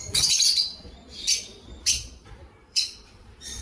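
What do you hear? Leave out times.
Caged peach-faced lovebirds calling in short, sharp, high chirps, coming in clusters of rapid chatter with pauses between.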